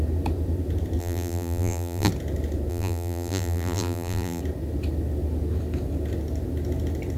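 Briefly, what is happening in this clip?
Fingers and fingernails working the stiff battery-tray clip of a thin plastic LED remote: faint scattered plastic clicks and scratches.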